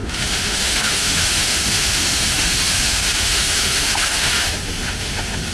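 Fountain water jets spraying: a steady hiss that starts suddenly and drops away after about four and a half seconds.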